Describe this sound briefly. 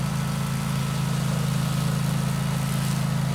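Kawasaki engine of a DR brush cutter running steadily, on a newly replaced carburetor with its idle mixture richened.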